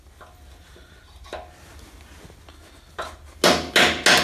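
A few faint clicks, then, after about three and a half seconds, four quick sharp strikes about a third of a second apart. A hammer is driving a screwdriver against the stuck brake-hose retainer clip on the frame bracket of a 1947 GMC truck to knock it off.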